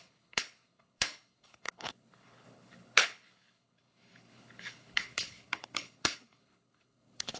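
Plastic case of an Asus Chromebook C300M snapping back together as it is pressed shut, a series of sharp clicks as the clips catch one by one around the edge. The loudest comes about three seconds in, with a quick run of smaller clicks near the end.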